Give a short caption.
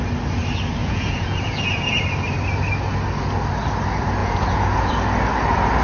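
Suburban street ambience.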